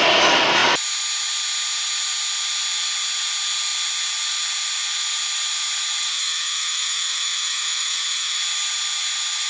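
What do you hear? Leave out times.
Milling machine's small end mill cutting G9 glass-reinforced melamine sheet, a steady gritty cutting noise with the spindle running.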